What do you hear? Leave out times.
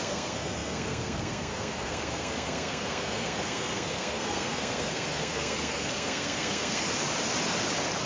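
Ocean surf.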